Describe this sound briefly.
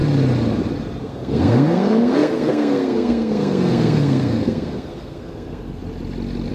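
Supercharged 6.2-litre V8 of a Cadillac CTS-V Wagon through a Corsa Sport axle-back exhaust with dual rear exits.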